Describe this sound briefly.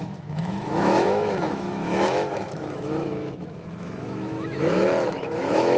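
Formula Offroad buggy's engine revving hard as it climbs a steep sand slope, its pitch rising and falling again and again as the revs surge and drop.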